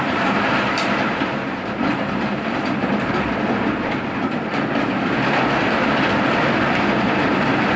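Heavy rain pouring down in a thunderstorm, a steady rushing hiss that grows a little louder about five seconds in.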